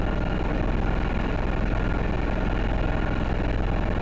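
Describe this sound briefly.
Helicopter's turbine engine running steadily on the ground after landing: an even whine of a few held tones over constant engine noise, without change in pitch or level.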